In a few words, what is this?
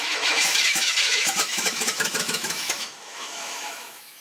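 truck engine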